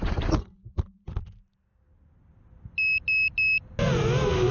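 FPV quadcopter's motors cut out suddenly, which the caption puts down to the flight controller resetting mid-flip, followed by a few knocks as the quad crashes and a stretch of near quiet. About three seconds in come three short identical high beeps, and about a second later an FPV quad's motors start loud, whining up and down in pitch.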